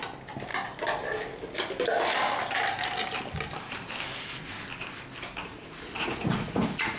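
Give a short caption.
Close-miked mukbang eating and mouth sounds from a man eating spicy noodles.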